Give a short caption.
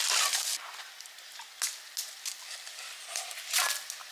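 Small campfire of dry dead wood crackling as it catches.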